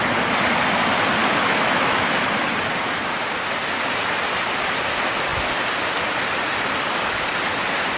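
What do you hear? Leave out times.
A small brook rushing and splashing over rocks and little cascades, a steady rush of water.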